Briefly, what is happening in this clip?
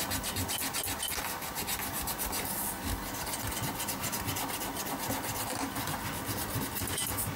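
Fingers and a cotton swab rubbing a small clear plastic model-car window.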